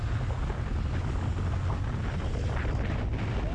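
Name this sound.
siren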